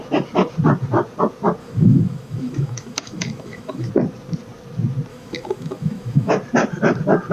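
Beekeeper's bellows smoker being puffed at a hive in quick runs of short puffs, about five a second, at the start and again near the end, with honeybees buzzing around the hive and one sharp click a little past two and a half seconds in. The smoking readies the colony to be opened for inspection.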